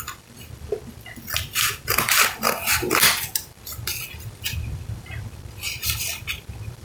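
Scissors snipping through a folded stack of soft crepe paper, cutting it into thin strips. A run of cuts comes in the middle, with the sharpest snip about two and a half seconds in, and a few more follow near the end.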